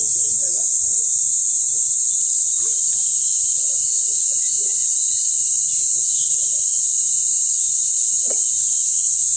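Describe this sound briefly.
Steady high-pitched drone of insects, unbroken throughout, with faint distant voices and a few soft taps underneath.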